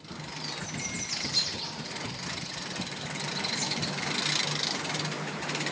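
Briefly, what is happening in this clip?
Pickup truck's engine running steadily at low speed as it tows a pontoon boat on its trailer up a launch ramp. Birds chirp in the background.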